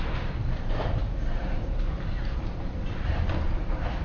An egg timer signifying that all of the windows may now be closed.
Deutschland